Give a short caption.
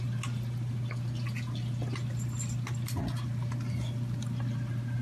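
Steady low rumble of a propane burner firing under a stainless brew kettle.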